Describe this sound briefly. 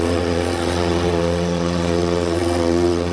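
A Landini 9880 tractor's diesel engine running hard at high revs under full load as it drags a tractor-pulling sled.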